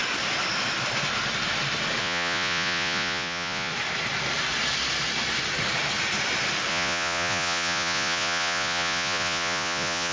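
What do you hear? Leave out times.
OO gauge model trains running on the track.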